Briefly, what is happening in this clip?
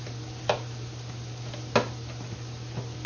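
A can opener working its way around a can of tomato pasta sauce.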